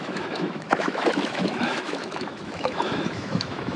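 Water splashing and slapping around a plastic fishing kayak, with many short sharp splashes and knocks, as a hooked king mackerel is brought alongside at the surface. Wind on the microphone.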